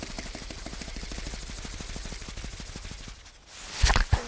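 Fishing reel being cranked in, a fast, even ticking of about a dozen clicks a second, which stops about three and a half seconds in. Near the end come a few loud knocks and rubbing as the camera is bumped and covered.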